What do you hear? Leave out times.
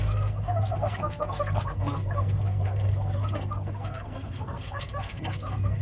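A shed full of caged upgraded native laying hens clucking and chattering, with many short sharp clicks and taps mixed in.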